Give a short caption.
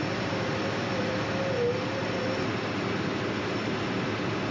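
John Deere combine running, a loud steady whir of engine and machinery heard from right beside the machine.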